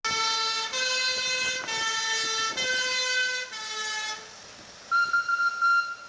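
Vintage fire engine's two-tone warning horn sounding, stepping back and forth between a lower and a higher note about once a second for five notes, then stopping; a brief single higher tone follows about five seconds in.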